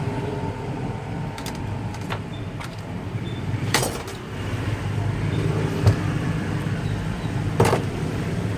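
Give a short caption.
Busy street ambience: a steady rumble of road traffic with faint chatter of people in the background and a few sharp clicks.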